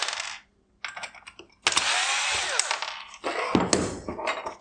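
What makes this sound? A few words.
electric screwdriver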